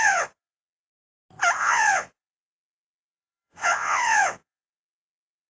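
White-browed crake calling: three short calls about two seconds apart, each a quick upward sweep followed by falling glides. It is a looped lure recording, with dead silence between calls.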